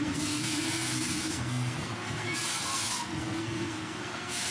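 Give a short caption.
Rhythmic rasping and scraping strokes at a charcoal forge while an axe head heats.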